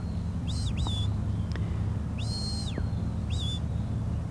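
A sheepdog handler's whistle commands to a working dog driving sheep: a series of high, clear whistles. A long note ends with a slide down at the start, two short whistles come about a second in, another long note that drops away at its end comes in the middle, and a short warbled one follows near the end. A steady low hum runs underneath.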